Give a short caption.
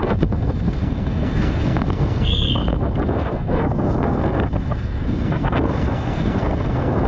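Heavy wind buffeting on the microphone of a downhill mountain bike at speed, with the tyres running over dry dirt and gravel and the bike rattling and knocking over bumps. A few brief high squeaks come through.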